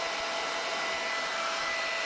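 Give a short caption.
Handheld hair dryer running steadily: an even rush of blown air with a thin, steady whine from its fan motor.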